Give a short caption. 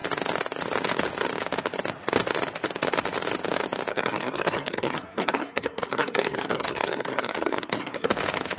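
Aerial fireworks display.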